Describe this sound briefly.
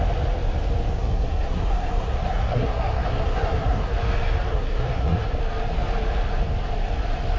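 Wind rushing over the microphone, with road noise, as a Brompton folding bike speeds downhill. A steady hum runs underneath, and a few short louder rushes come through.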